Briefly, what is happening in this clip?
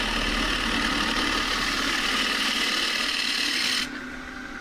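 Half-inch spindle gouge shear-scraping the base of a green casuarina bowl spinning on a wood lathe.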